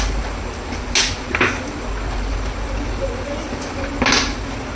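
Gas stove being lit: a few sharp, isolated clicks, the loudest a double click about four seconds in, over a low steady hum.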